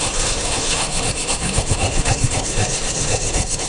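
Abrasive rust-eraser block scrubbed quickly back and forth on a steel knife blade in many short, even strokes, rubbing off rust and discolouration.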